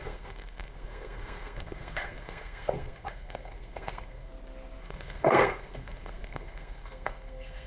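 Cardboard phone box being handled and opened: the outer sleeve slid off and the inner box lid worked open, with soft rubbing and light taps of card, and one louder knock about halfway through.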